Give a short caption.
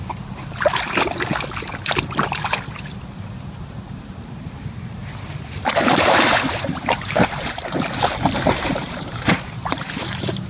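Pond water splashing and sloshing as a small dog wades and paddles through the shallows, in irregular bursts.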